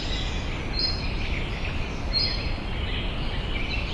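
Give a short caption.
Small birds chirping.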